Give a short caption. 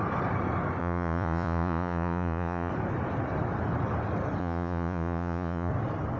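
Motorcycle engine running while riding, with steady wind and road noise.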